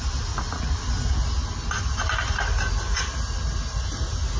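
Quarry tiles being set by hand into a metal wire spacer grid on thinset: a few light, scattered clicks and taps as tile edges meet the grid wires and neighbouring tiles, over a low steady hum.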